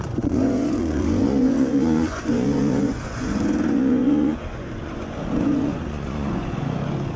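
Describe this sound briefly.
Motorcycle engine running under way as a steady drone.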